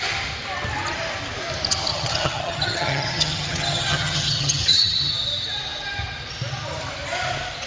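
Indoor basketball game sounds in a large gym: scattered voices of players and spectators, basketball bounces and footfalls on the hardwood court, over a steady low hum.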